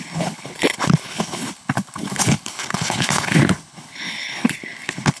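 Handling noise of plush toys moved about close to the microphone: irregular rustling, clicks and knocks, with one loud thump about half a second in.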